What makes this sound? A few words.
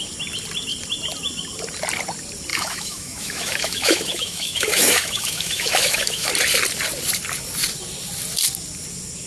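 water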